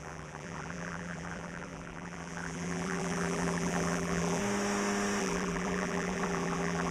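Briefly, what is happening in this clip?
Powered parachute's engine and propeller idling steadily.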